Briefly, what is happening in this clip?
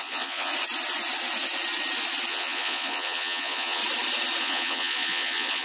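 Hose-fed TorcUP power torque wrench running on a truck's wheel lug nuts, its motor pitch rising and falling as it works under load.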